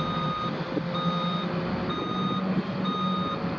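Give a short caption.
Backup alarm of a Freightliner FL70 refuse truck beeping in an even, steady rhythm: the truck is in reverse. Its Cummins ISC 8.3-litre inline-six diesel engine runs steadily underneath.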